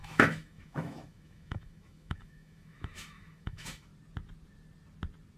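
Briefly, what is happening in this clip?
Handling noise as a zoom eyepiece is turned in the hand.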